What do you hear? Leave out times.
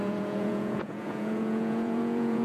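Lamborghini Gallardo's V10 engine accelerating.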